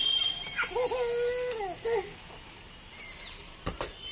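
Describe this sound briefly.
A small child squealing and calling without words.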